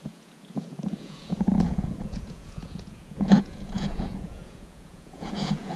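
Fabric rustling and handling bumps as the handheld camera and bedding are jostled during close cuddling with a puppy: an uneven shuffle with a few soft thumps, the loudest about halfway through.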